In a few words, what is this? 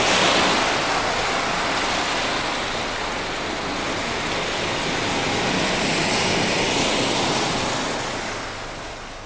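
ocean waves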